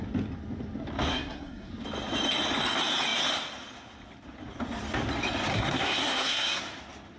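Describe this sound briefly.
Dennis Elite 6 refuse truck's electric Terberg OmniDEKA bin lift tipping black wheelie bins, with several bursts of glass bottles, tins and plastic clattering into the hopper over the truck's steady running.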